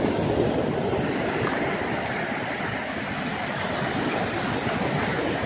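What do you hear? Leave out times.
Steady wash of small ocean waves breaking and running up a flat sandy beach, with some wind.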